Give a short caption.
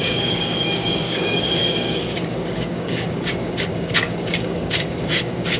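A steady hum.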